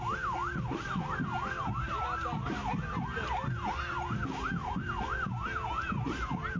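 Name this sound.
siren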